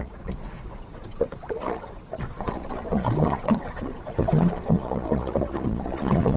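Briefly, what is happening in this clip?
Water slapping and lapping against the hull of a small open boat drifting with its outboard off, with scattered irregular knocks and clicks.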